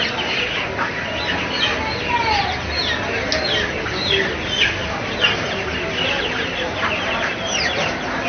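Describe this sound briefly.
Live quail and caged poultry chirping and clucking, with many short high calls that slide down in pitch, over a low rumble.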